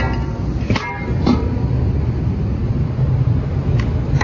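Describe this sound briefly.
Steel spatulas clanking and scraping on a large flat iron griddle while chopping taka tak, some strikes ringing briefly.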